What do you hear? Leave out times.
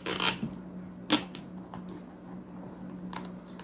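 Plastic cable tie being fastened around a small circuit board by hand.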